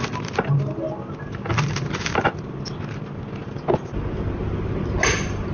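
A tea pick prying into a compressed ripe pu-erh tea cake: faint scratchy crackles and small snaps as the pressed leaves split and flake off, then a couple of single light knocks.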